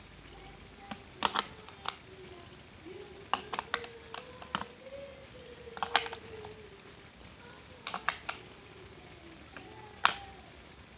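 Sharp plastic clicks and taps of AA batteries being pressed into a toy remote-control car's plastic battery compartment. They come singly and in small clusters every second or two, with the loudest snap about nine and a half seconds in.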